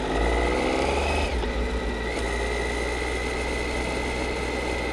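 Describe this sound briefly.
Triumph Tiger 800 XC's three-cylinder engine running as the bike rides a dirt track.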